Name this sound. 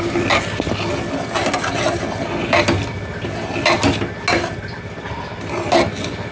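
ladle stirring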